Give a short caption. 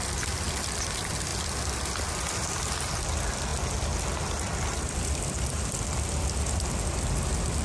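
Steady rushing hiss of a mountain stream's water, dotted with fine ticks and splashes, over a low rumble that comes and goes.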